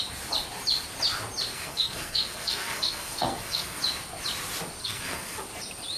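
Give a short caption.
Scrapes and taps of a paintbrush working on wooden boards.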